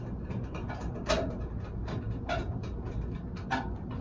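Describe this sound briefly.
Scattered sharp clicks and taps from hand work on a car's headlight mount, irregularly spaced.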